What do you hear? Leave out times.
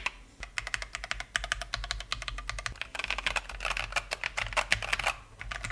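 Fast typing on a LOFREE Touch mechanical keyboard fitted with TTC Gold Pink linear switches and PBT keycaps: a quick run of light key clacks with brief pauses.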